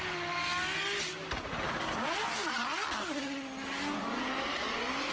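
A 1,000-horsepower Formula Drift car's engine revving hard as it drifts, its pitch swooping up and down, with tyres squealing against the track.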